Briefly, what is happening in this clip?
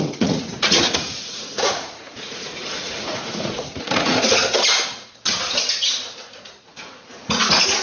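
Electric scooter being hauled out of its shipping box: irregular scraping, rustling and knocking of cardboard and foam packing, in uneven bursts with short pauses.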